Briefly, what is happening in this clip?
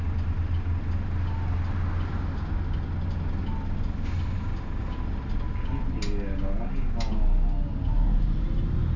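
Hino Poncho small bus's diesel engine running as the bus drives, heard from inside the cabin at the front.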